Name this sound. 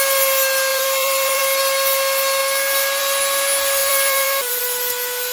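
rotary tool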